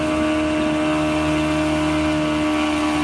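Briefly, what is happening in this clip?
A fishing boat's engine running steadily at one constant pitch.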